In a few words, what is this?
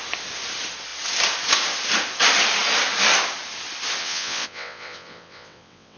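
plastic sheeting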